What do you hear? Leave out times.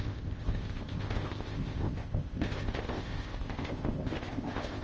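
Mountain bike riding fast down a leaf-covered dirt trail: steady wind rushing over the camera microphone, tyres rolling through fallen leaves, and scattered knocks and rattles from the bike over bumps.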